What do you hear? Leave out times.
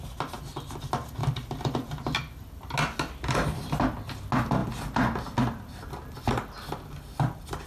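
Phillips screwdriver loosening the screws of a plastic isolator switch casing: scattered clicks and scraping of the driver in the screw heads and against the plastic housing.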